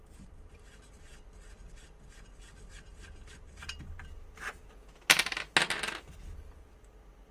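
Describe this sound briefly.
Taarup Ten-X harvester joystick control box being taken apart by hand: its metal faceplate and circuit boards click, clink and knock against each other and the bench.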